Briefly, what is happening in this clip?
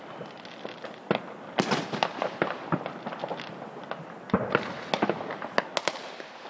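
Many amateur fireworks going off at once: an unbroken crackle of firecrackers and small bangs.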